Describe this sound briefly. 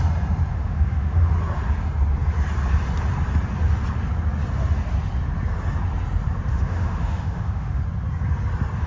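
Steady low road rumble of a car cruising at highway speed, heard from inside the cabin.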